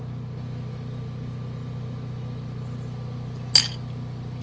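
A spoon clinking against a bowl, a sharp clink about three and a half seconds in and two more near the end, as the last crab topping is scraped out and the bowl is set down. A steady low hum runs underneath.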